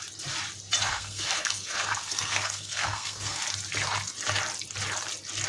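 A hand squeezing and mixing a wet oat, walnut and sugar cookie mixture in a glass bowl, giving a rhythmic squishing and crunching about twice a second.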